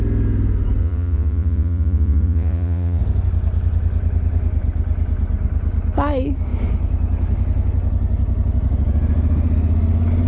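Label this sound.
motorcycle engine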